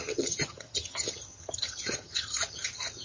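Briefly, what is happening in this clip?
A person chewing food close to the microphone.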